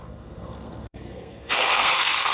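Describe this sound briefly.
Car tyre crushing brittle objects on asphalt.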